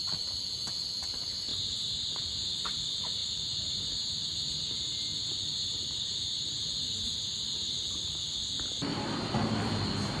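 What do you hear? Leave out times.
Crickets chirring at night in a steady, high-pitched, unbroken drone.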